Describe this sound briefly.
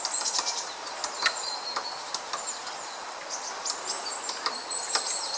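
White-backed woodpecker pecking at a tree trunk: scattered single sharp knocks at irregular intervals. Small birds chirp and sing throughout over a steady outdoor background.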